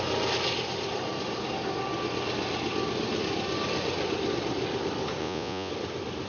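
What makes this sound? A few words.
freight train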